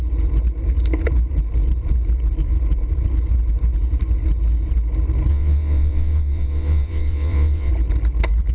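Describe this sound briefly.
Wind rumble and road vibration on a bicycle-mounted action camera's microphone as the bike rolls along, with scattered knocks and rattles from the road and cobblestones.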